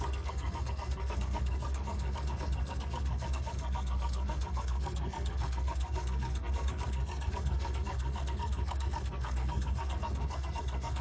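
Through-hole auto insertion machine cycling: its insertion head makes a rapid, regular mechanical clatter of several strokes a second while placing components into a circuit board, with a steady whine and a low hum underneath.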